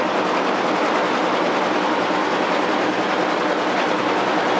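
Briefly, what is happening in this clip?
A flatbed rice dryer's blower fan and its drive running steadily: a loud, even rush of air with a faint low hum underneath.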